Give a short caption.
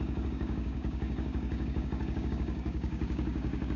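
Suzuki DR-Z400SM's single-cylinder four-stroke engine, freshly fitted with a Keihin FCR41 carburettor and breathing through a Yoshimura exhaust, idling steadily.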